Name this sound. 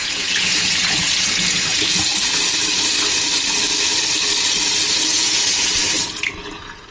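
tap water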